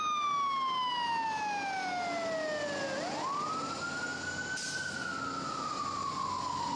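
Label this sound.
siren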